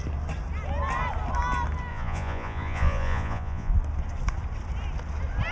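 Field hockey players shouting short calls to each other across the pitch, with a few sharp clicks of stick on ball over a steady low outdoor rumble. The shouting thickens and grows louder near the end as play reaches the goal mouth.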